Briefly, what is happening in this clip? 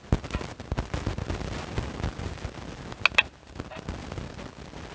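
Old church-key style lever can piercer punching and prying its way around the lid of a tin soup can: a long series of sharp metal clicks and pops at uneven intervals, some with a brief ring.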